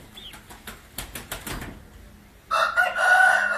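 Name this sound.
rooster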